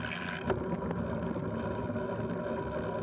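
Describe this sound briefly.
Steady tyre, drivetrain and wind noise picked up by a camera mounted on a road bike rolling at about 25 mph over rough tarmac, with a few brief knocks from bumps in the road.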